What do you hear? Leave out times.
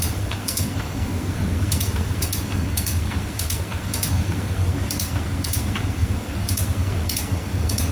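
Computer mouse clicking, about twenty short, sharp clicks at an uneven pace with several in quick pairs, as settings buttons are pressed one after another, over a steady low hum.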